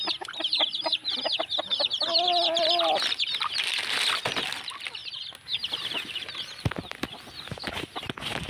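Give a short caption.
A crowd of young chicks peeping constantly in quick high repeated calls.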